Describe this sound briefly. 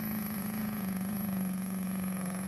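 Duramax turbo-diesel V8 in a Chevrolet Silverado pickup running under full load while pulling a sled.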